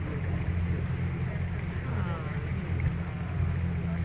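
Pontoon boat's outboard motor running steadily at low cruising speed, a low even hum, with faint voices of people on board about halfway through.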